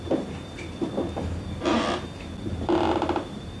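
Footsteps and knocks on old wooden floorboards with a faint steady high whine, and two short breathy, voice-like sounds around the middle that the investigators present as a disembodied female voice saying 'who this'.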